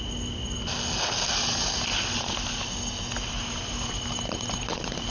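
A small dollar-store sparkler-type firework catches light with a sudden hiss about a second in, then crackles with a run of sharp pops as it sprays sparks from about four and a half seconds in.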